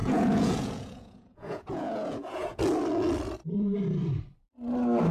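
A large animal roaring, five or six loud roars one after another, the last ones falling in pitch, cutting off abruptly.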